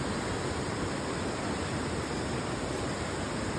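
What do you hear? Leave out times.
Waterfall and river water rushing in a steady, unbroken hiss.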